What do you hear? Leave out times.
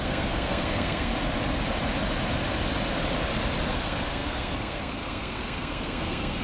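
Dhuandhar waterfall on the Narmada River: a steady rush of white water pouring over rocks and churning below.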